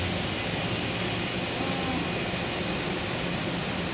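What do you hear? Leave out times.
Steady city background din: an even hiss with a low hum underneath, unchanging throughout, typical of distant traffic.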